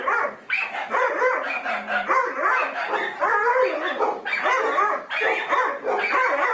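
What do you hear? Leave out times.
A small dog-reactive dog barking frantically and almost without a break, in rapid strings of barks with only brief pauses, aggressive toward a larger dog.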